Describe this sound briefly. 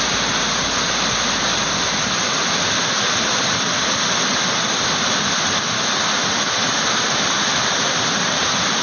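Waterfall: a heavy flow of brown water pouring over rock ledges in a loud, steady rush.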